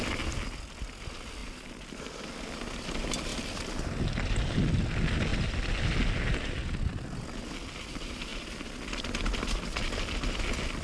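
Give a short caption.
Motorboat running under way, with heavy wind noise on the microphone.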